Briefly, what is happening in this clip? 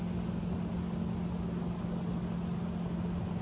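Wakeboard tow boat's engine at high throttle, rising in pitch as it pulls a rider up out of the water.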